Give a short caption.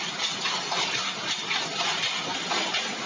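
Power loom fitted with a lappet attachment running at speed: a loud, steady, fast rhythmic clatter of metal parts with each pick of the weave.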